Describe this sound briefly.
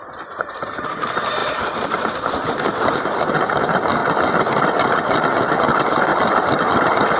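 A Lego train's small electric motor and gearing whirring as the train rolls on plastic Lego track, heard close up from on board.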